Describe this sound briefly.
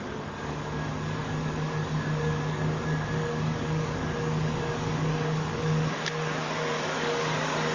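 A train drawing nearer, growing steadily louder.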